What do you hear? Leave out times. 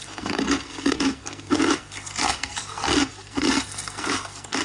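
Chunks of white ice bitten and chewed, a dense irregular crackle of crunches, over a steady low hum.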